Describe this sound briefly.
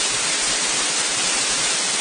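Steady white-noise hiss, loud and unchanging, with no other sound.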